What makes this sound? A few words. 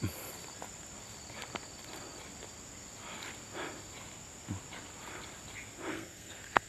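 footsteps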